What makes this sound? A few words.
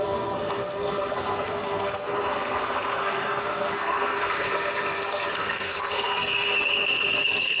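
metal lathe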